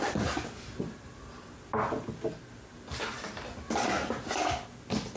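A small cardboard gift box being opened and its packaging handled: a few bursts of rustling and scraping, with a sharp knock about one and a half seconds in.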